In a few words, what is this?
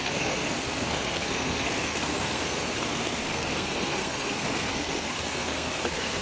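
floodwater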